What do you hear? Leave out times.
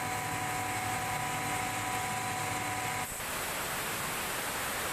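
18-inch CKE exhaust fan running with a steady rush of air.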